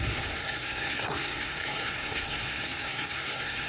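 Outdoor ambience: a steady hiss with short, high chirps repeating about every half second, a brief low thump at the start and a single click a little over a second in.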